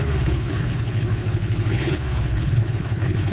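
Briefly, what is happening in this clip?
A 1991 Subaru Loyale's flat-four engine cold-started after sitting a long while.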